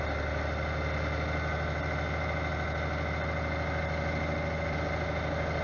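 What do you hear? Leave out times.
Fiat 100-90 tractor's diesel engine running steadily, heard from the driver's seat, with a steady high whine over the engine.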